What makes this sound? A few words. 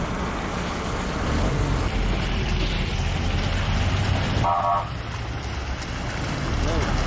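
road traffic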